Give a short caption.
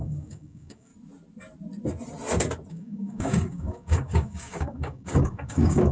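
Solid wood boards knocking and thudding against each other and the workbench as shelf tenons are pushed into the mortises of a side panel; irregular knocks.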